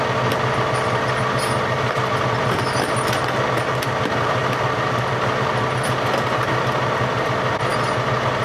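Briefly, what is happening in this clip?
An engine running steadily at idle, a constant drone that does not change in pitch or level.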